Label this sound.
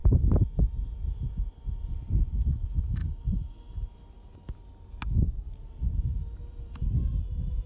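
wind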